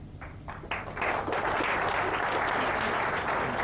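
Audience applauding: a few scattered claps about half a second in, swelling within a second into steady applause.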